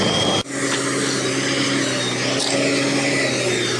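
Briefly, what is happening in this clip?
Diesel engine of heavy earthmoving machinery revving up, holding under load and dropping back, several times over.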